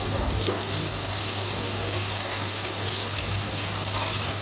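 Ginger-garlic spice paste and fried onions sizzling steadily in hot mustard oil in an aluminium kadai, the masala being fried until the oil separates. A low steady hum runs underneath, and there are a couple of light knocks near the end.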